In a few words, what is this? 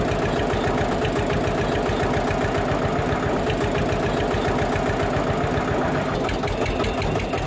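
engine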